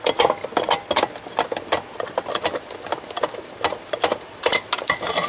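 Small, sharp metallic clicks and taps, irregular at about three a second, as a thumb screw is turned out by hand from the underside of an all-metal RC excavator's rear cover.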